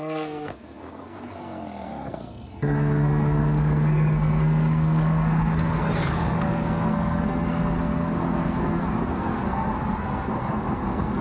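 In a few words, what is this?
car engine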